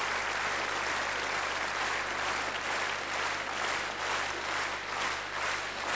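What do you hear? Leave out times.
Audience applauding.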